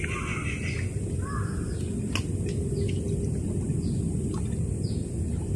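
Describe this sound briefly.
Birds calling.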